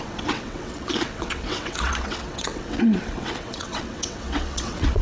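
Close-up chewing and biting of loaded nachos, the tortilla chips crunching in short crackles, with one louder mouth sound about two and a half seconds in.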